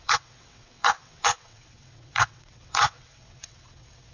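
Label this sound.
slime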